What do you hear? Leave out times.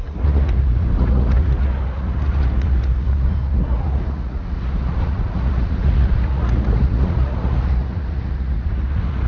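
Airflow buffeting a paraglider pilot's camera microphone in flight: a loud, low rumble that swells and eases in gusts.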